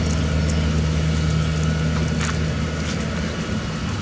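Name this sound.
engine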